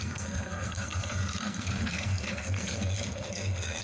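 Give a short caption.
Battery-powered toy train on plastic track: the small motor hums steadily and the wheels clatter and click along the rails.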